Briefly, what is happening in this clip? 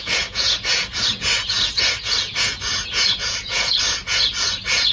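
Breath of fire: rapid, evenly paced, forceful breathing through the nose, pumped from the abdomen, faint and steady. Birds chirp in the background.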